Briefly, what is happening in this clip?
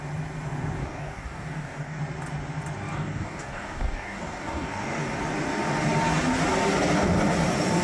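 A railway locomotive moving past close by.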